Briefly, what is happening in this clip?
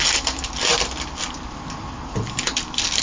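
Foil trading card packs of 2021 Skybox Metal Universe Champions being torn open and crinkled by hand, one after another.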